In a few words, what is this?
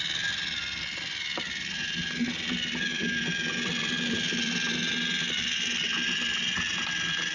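small motor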